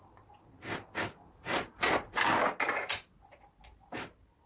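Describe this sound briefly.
Metal clicks, taps and clinks of hand work on a small compressor being assembled, a screwdriver on its screws and its metal end plate being handled.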